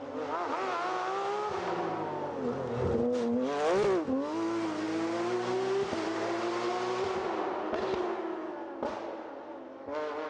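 Porsche 911 rally car's flat-six engine at high revs, climbing through gearshifts and passing close, its pitch peaking about three and a half seconds in and then dropping as it goes away. Near the end a second rally car starts up sharply and accelerates.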